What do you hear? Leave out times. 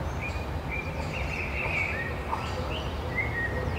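Outdoor ambience.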